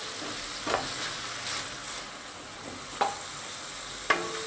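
Crumbled breakfast sausage sizzling in a nonstick skillet as it is stirred with a plastic spoon, with about four short scrapes of the spoon against the pan.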